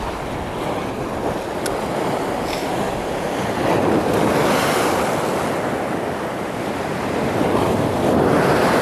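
Sea waves breaking and washing over the shore, with wind buffeting the microphone; the surf swells about four seconds in and again near the end, a set of bigger waves at high tide.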